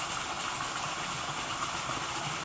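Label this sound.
water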